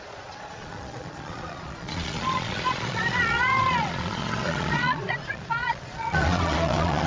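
Fairground giant-wheel ride in motion: a steady low machine hum, then rushing wind on the microphone that builds about one and a half seconds in and jumps suddenly louder near the end. In between come high wavering shouts from riders.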